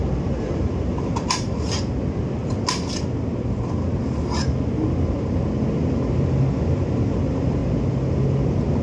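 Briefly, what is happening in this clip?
Small knife slicing red onion on a steel plate.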